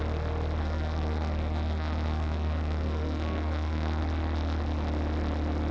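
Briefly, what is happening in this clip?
Arctic Cat ATV engine running loud and steady.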